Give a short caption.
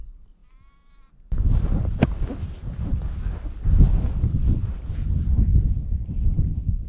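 Wind rushing over the microphone.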